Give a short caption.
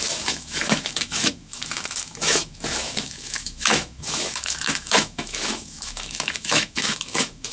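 Fluffy slime studded with foam beads being stretched, squeezed and kneaded by hand: irregular sticky pops and tearing crackles as it pulls apart.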